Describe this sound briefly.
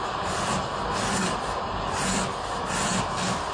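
Pencil scratching on paper as a sketch is drawn: a faint, irregular run of short strokes.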